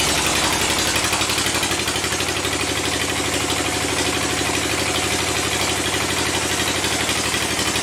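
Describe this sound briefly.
Band sawmill running as a large mahogany log is fed through the blade, a loud, steady mechanical drone with the noise of the cut.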